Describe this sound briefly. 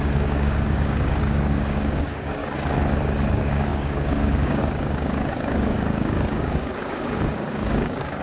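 Agusta 109 twin-turbine helicopter running on the ground: a steady turbine whine and high whistle over a low rotor thrum.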